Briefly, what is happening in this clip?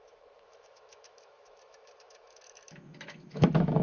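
Ratchet wrench clicking in quick runs as a bolt is loosened on the underside of a pickup truck.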